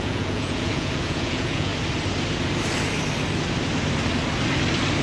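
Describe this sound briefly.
A CSX freight locomotive's air horn sounds the grade-crossing signal as the train approaches: two long blasts of a multi-note chord, a short blast.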